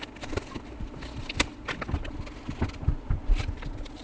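Paper seed packet being handled and opened by hand: irregular crinkles and small clicks, with a few soft low thumps, over a faint steady hum.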